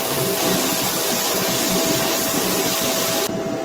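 Steady hiss of an air-powered rotary grinder running with a small mounted stone, with a thin steady whine under it. The higher hiss drops away for about half a second near the end.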